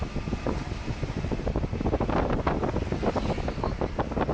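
Wind buffeting the microphone from a moving car's open window, over a steady low road rumble; the gusts grow stronger about two seconds in.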